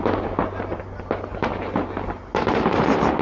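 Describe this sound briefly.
Aerial fireworks bursting in a rapid, unbroken barrage of bangs and crackle.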